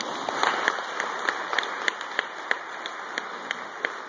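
Audience applauding, with one pair of hands close by clapping sharply about three times a second; the applause eases off toward the end.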